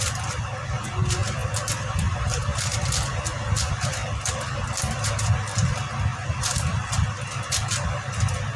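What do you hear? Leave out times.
QiYi 5x5 speedcube being turned fast: a dense, continuous run of quick plastic clicks and clacks as its layers are snapped round during a speedsolve.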